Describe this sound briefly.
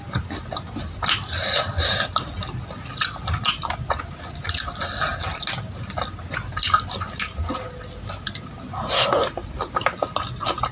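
Close-miked wet chewing and mouth sounds of a person eating soft rice and dal by hand, a scatter of small clicks with a few louder bursts of smacking. Fingers scoop and mix the rice on a steel plate.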